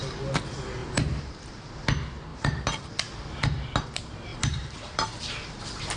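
Butcher's cleaver chopping mutton on a wooden log chopping block: a dozen or so sharp chops at an uneven pace.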